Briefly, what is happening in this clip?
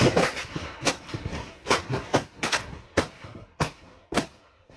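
Gunfire.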